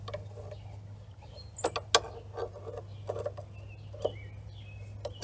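Scattered light clicks and knocks of a screwdriver and rear brake parts as the sticking piston of a 1981 Yamaha XS850's rear master cylinder is worked back and forth, the loudest knock near the end, over a low steady hum.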